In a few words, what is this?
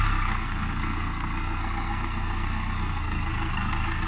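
tractor engine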